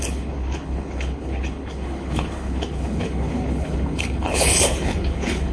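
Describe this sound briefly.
Close-miked mouth sounds of a person eating grilled pork sausage and black-bean instant noodles: steady wet chewing with small clicks, and a few louder, sharper bites standing out. A steady low hum runs underneath.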